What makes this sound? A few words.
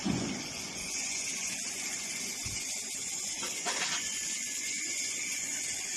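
tube bender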